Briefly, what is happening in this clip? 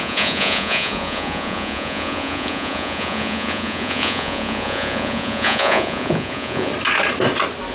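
Air chucks being handled and clipped onto tire valve stems: a scattering of short, sharp metal clicks and knocks over a steady background hum.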